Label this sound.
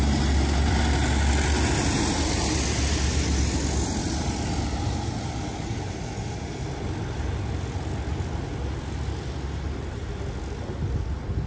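train engine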